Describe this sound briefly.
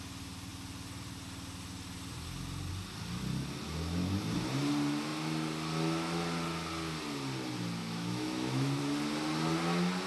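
2015 Porsche Macan Turbo's 3.6-litre twin-turbo V6 running on a drivetrain test, with the front wheel turning.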